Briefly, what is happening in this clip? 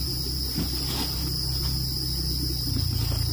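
Steady high-pitched chorus of insects, running without a break, with scattered light clicks and rustles.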